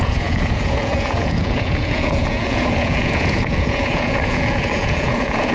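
Mountain bike rolling fast downhill on a gravel track: a steady rushing rumble of wind on the microphone and tyres on loose stones, with small rattles and knocks from the bike.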